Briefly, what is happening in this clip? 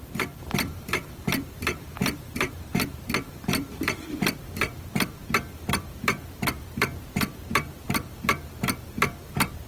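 Plymouth (Seth Thomas) 891 mantel clock movement ticking: a quick, steady tick-tock from the escapement as the pendulum swings. The movement has been freshly cleaned, re-bushed and had its pivots polished, and it is keeping time.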